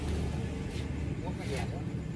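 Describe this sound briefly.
Market ambience dominated by a motor vehicle engine running steadily nearby, a low rumble, with background voices and a few sharp clicks.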